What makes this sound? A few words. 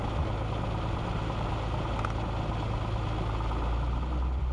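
airplane engine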